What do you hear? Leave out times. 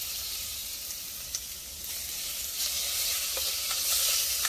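Chicken skin sizzling in hot oil as it renders in an aluminium wok, with a metal spoon stirring and clinking against the pan a few times.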